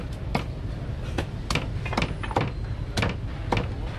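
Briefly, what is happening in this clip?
Heavy cleaver chopping through chicken onto a wooden chopping block.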